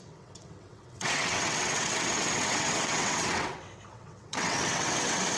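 Small electric food chopper running in two bursts of a few seconds each, pulsed to chop raw green mango coarsely. A steady high whine from the motor sits over the whirring of the blades.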